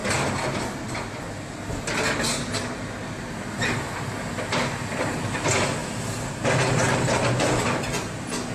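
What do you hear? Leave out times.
Kobelco 200 hydraulic excavator running, its diesel engine giving a steady note as the boom and arm move.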